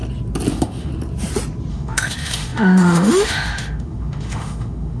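A woman's short wordless hum, about three seconds in, its pitch dipping and then rising. A few faint small clicks come from earrings being handled and set down on a cloth.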